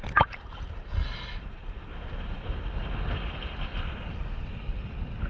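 Rough, choppy sea waves slapping and washing around a camera held at the water's surface, with wind rumbling on the microphone. Two sharp splashes right at the start and a short hissing wash about a second in.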